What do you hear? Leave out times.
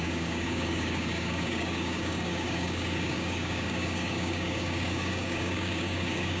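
Heavy diesel truck engines running steadily at low revs, a deep even drone heard from inside a truck cab.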